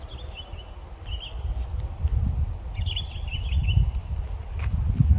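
Outdoor nature ambience: a steady high insect drone with a few short chirps over it, and a low, uneven rumble that grows louder toward the end.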